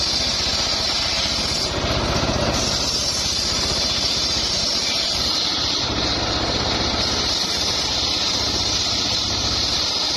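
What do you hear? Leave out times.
Homemade engine-driven circular saw bench running steadily while its blade rips mahogany boards into rafters.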